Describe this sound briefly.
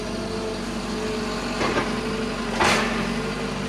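John Deere 810E forwarder's diesel engine running steadily under a steady whine as the loaded machine drives.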